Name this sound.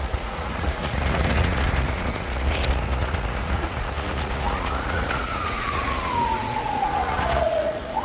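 siren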